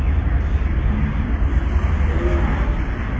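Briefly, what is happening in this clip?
Indistinct voices of a gathering of people talking quietly, over a steady low rumble.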